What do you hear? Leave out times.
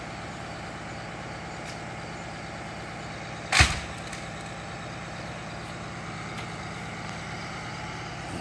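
Bucket truck's engine running steadily.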